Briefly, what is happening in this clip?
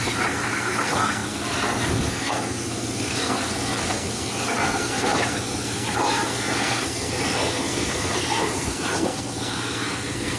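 CNC plasma cutter cutting sheet steel: a steady, loud hissing rush from the plasma arc and its air jet, with a low steady hum beneath.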